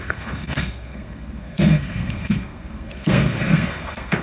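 About half a dozen faint, sharp ticks and taps with short rasping scrapes, from hands working decal transfer paper and masking tape while applying vinyl lettering to a tailgate panel.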